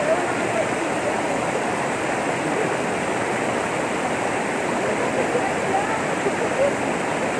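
Shallow river rushing over a rocky bed and small rapids, a steady rush of water.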